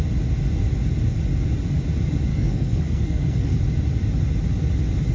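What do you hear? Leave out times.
Passenger airliner's cabin noise during final approach, heard from a window seat: a steady, loud low rumble.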